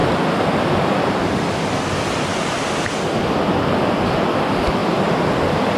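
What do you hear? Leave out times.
A steady rushing noise throughout.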